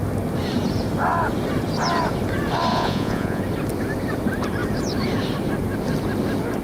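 Geese honking in the distance, three short honks about a second apart, over a faint open-air background.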